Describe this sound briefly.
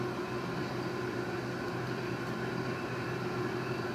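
A steady mechanical hum with a low drone that does not change.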